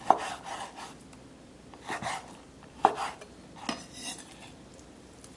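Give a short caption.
Chef's knife cutting a tilapia fillet into pieces on a wooden cutting board.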